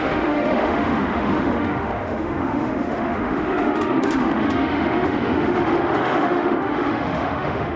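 Lockheed Martin F-22 Raptor's twin Pratt & Whitney F119 turbofans in afterburner during a high-speed demonstration pass: loud, steady jet noise with a faint crackle.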